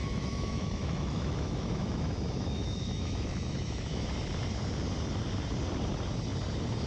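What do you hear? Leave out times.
Zip-line ride.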